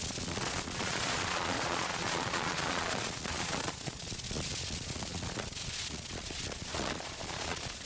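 Wind rushing and buffeting over a motorcycle helmet camera's microphone while riding, a loud steady rush broken by crackling gusts.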